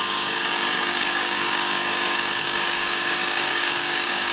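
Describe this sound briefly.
Compressed-air blower hissing steadily from a flexible nozzle beside the chisel, over the steady hum of a hollow chisel morticer's motor running with the chisel not yet cutting.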